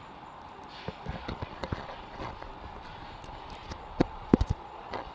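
Handling noise from a handheld camera: scattered clicks and knocks as fingers grip and move it, with a few sharp thumps a little past three and a half seconds in.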